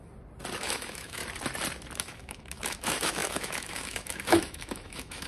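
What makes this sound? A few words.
plastic bag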